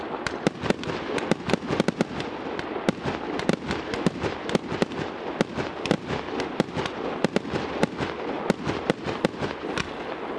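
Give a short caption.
A fireworks display in a dense barrage.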